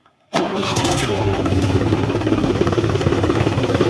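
Mahindra 275 DI XP Plus tractor's three-cylinder diesel engine starting: it catches suddenly about half a second in and settles into a steady idle. This is its normal sound through the stock silencer.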